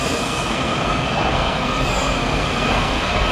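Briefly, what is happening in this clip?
Washington Metro 7000-series subway train pulling into an underground station: a steady rumble of wheels on rail with a whine running through it, growing slightly louder as it nears.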